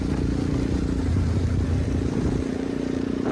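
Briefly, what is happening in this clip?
Motorcycle engine heard from the pillion seat, accelerating.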